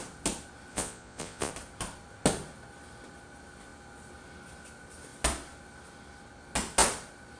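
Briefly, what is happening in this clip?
Boxing gloves punching a hanging heavy bag.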